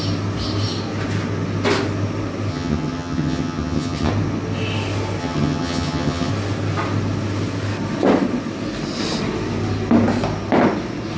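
Several sharp knocks and clatters of kitchen containers and utensils being handled and set down on a stone kitchen ledge, the loudest about eight seconds in and two more near the end, over a steady low hum.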